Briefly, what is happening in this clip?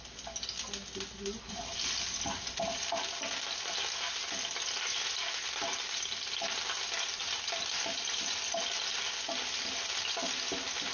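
Chopped garlic sizzling in hot oil in a frying pan.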